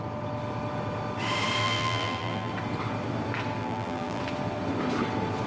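Steady hum of heavy industrial machinery with several high, steady whining tones. A loud hiss with a shrill tone comes in about one and a half seconds in and lasts about a second and a half, and a couple of sharp clicks follow later.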